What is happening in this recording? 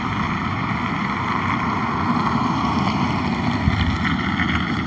Sound effects > Vehicles
car passing 9
car, drive